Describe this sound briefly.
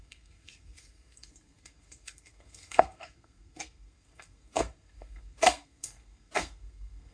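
Glossy slime with lipstick mixed in being folded and kneaded by hand, making soft sticky clicks and crackles.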